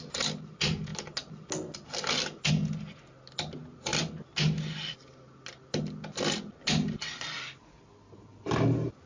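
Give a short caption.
Small magnetic balls clicking and snapping together as they are handled, pulled apart and pressed into place.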